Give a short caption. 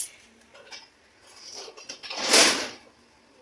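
Plastic repair work on a car air filter box: scattered scrapes, clicks and rustles as a heated iron rod is worked over the plastic and a plastic filler strip is pressed into the crack.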